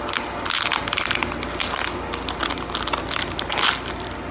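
Clear plastic wrapper crinkling as small fingers pick at it and pull it open: a run of quick, irregular crackles.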